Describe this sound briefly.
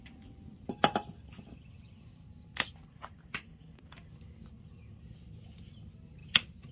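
Scattered sharp clicks and knocks of hands and cookware being handled during outdoor cooking.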